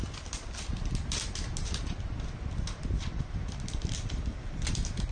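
Clear plastic protective film on a new laptop crinkling and crackling as fingers handle and peel at it, a string of short irregular crackles over a steady low rumble.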